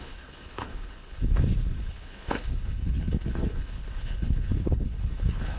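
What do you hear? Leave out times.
Wind buffeting the microphone in uneven gusts, with scattered footsteps and knocks on the rig's metal decking and stairs.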